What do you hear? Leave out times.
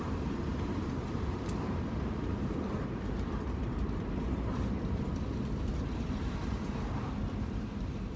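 1949 Ford's flathead V8 running while driving, heard from inside the cabin with the window open, a steady low drone mixed with road and wind noise.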